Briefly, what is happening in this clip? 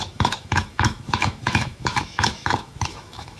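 A spoon knocking and scraping in a small clear plastic bowl as glue and activator are stirred into slime.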